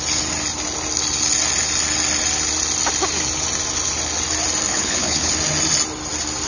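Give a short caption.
Water from fire hoses hissing steadily as it is sprayed onto a burning vehicle wreck, over a steady engine hum.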